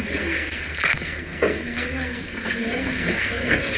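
Low, indistinct murmur of voices, with one sharp click about a second in.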